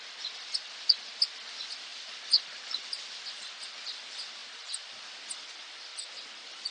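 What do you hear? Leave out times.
Small birds chirping.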